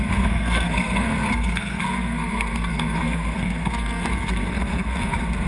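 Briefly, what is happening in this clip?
Nissan VQ35 3.5-litre V6 of a Chenowth off-road racing buggy running hard at race pace, heard onboard, with a steady, loud mix of engine and wind noise.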